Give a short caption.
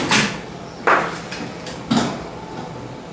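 Dishes and pans clattering as they are picked up and set down at a kitchen sink.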